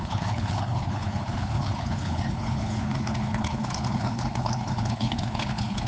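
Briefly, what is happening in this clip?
Vintage race car engines running loud and rough at low speed.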